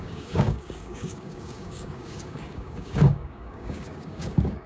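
Handling noise as mesh basketball jerseys are moved and flipped over: three short soft bumps, one about half a second in, the loudest and sharpest about three seconds in, and a softer one near the end.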